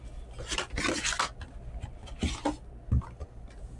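Cardboard trading-card box being handled and opened: a few short scraping, rustling noises and a dull knock a little after three seconds in.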